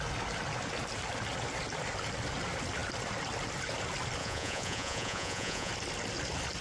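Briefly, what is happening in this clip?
Shallow creek running over cobbles and boulders.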